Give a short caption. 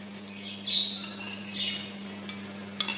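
Close-up eating sounds: a spoon and fork clinking and scraping on ceramic bowls, with irregular mouth noises of chewing and slurping saucy ground pork. A steady low hum runs underneath.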